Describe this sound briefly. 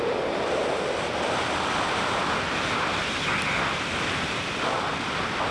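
Wind rushing over the microphone of a moving BMW G650GS single-cylinder motorcycle.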